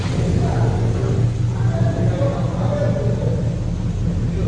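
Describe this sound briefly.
Oldsmobile 442's engine running with a steady low rumble as the car pulls slowly out of a garage and across a lot.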